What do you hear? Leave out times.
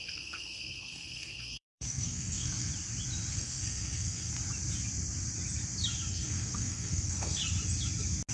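A steady chorus of night insects trilling at two high pitches, over faint splashing and dripping from a small solar fountain.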